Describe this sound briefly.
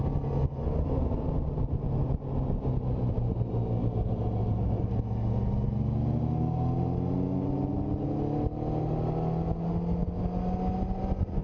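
Kawasaki ZZR600's inline-four engine running hard at high revs, heard from the rider's seat over steady wind noise.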